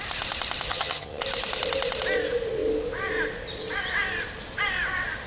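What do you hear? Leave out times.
Crows cawing.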